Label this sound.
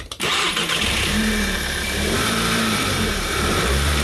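car engine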